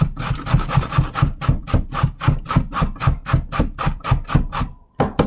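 A carrot being grated down the coarse side of a stainless steel box grater: quick, even rasping strokes, about five a second. The strokes stop about five seconds in, followed by a few sharp knocks.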